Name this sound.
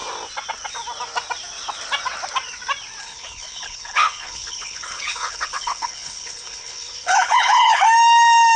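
chicken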